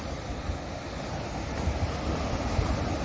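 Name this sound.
wind and surf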